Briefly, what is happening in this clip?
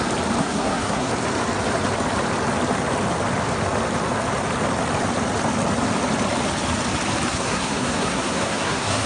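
Small waterfall pouring over rocks into a stream: a steady rush of falling and flowing water.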